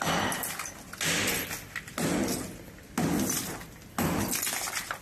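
Five heavy hammer blows about a second apart against the cement seal of a concrete tomb niche. Each blow is followed by a short rattle of breaking concrete.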